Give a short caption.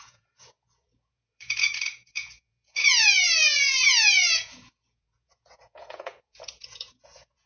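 Electric buzzer in a 12 V conductivity-test circuit sounding as the circuit is closed: a short buzz.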